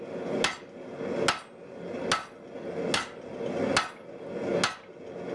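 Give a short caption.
A forge burner runs with a steady rush.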